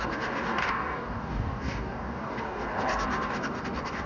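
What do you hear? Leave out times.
Scratch-off lottery ticket being scratched: a rapid, continuous scraping of many short strokes as the coating is rubbed off the card.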